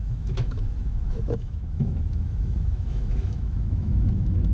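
Steady, loud low mechanical rumble, with a few light clicks of metal parts being handled.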